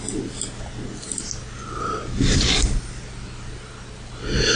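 A pause in a man's close-miked narration: a few faint mouth clicks, a soft breath about halfway through, and a louder intake of breath starting near the end.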